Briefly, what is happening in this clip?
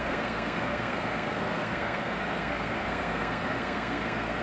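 Steady hiss and low hum of running aquarium equipment, such as an air pump feeding a bubbler, unchanging throughout.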